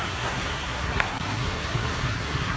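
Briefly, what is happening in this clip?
Steady low outdoor background rumble of distant traffic and wind, with a few faint ticks scattered through it.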